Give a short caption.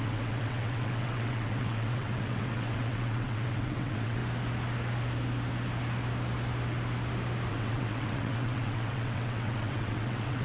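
Piper Turbo Saratoga's turbocharged Lycoming six-cylinder engine and propeller running steadily in level flight: a constant low drone over an even rush of air.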